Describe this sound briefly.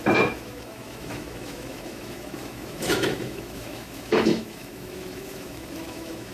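Vegetables and fish in broth simmering in a wok on a gas burner: a faint steady bubbling.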